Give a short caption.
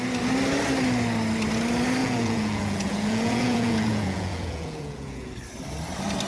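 UAZ-469 off-roader's engine revving in repeated surges.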